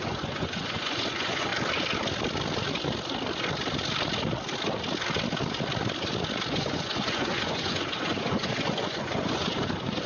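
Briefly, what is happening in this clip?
Diesel locomotive engine running steadily.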